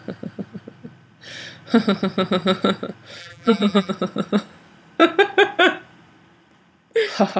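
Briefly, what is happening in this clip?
A woman laughing deliberately as a laughter-yoga exercise.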